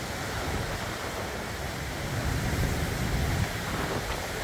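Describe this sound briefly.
Hurricane Ian's wind blowing hard with rain, a steady rushing noise.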